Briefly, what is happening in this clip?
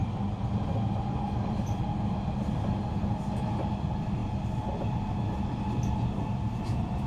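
Kawasaki C151 metro train's GTO-VVVF traction inverters and motors whining as it pulls away.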